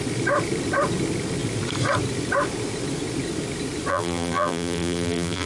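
Short animal calls, seven brief yelps of even pitch in groups of three, two and two, about half a second apart within each group, over a steady low rumble.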